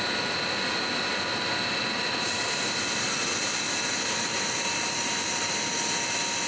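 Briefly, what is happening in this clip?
Blown film extrusion line running: a steady rush of cooling air with machine hum and a few steady high whining tones.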